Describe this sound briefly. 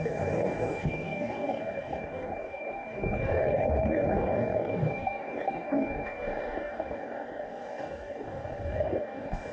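Scuba regulator breathing heard underwater.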